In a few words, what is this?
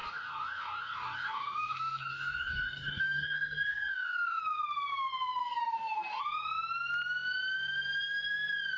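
ambulance siren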